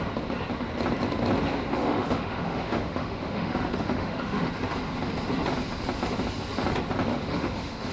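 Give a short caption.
Electric local train running along the line, heard from inside the front car: a steady rumble of wheels on the rails.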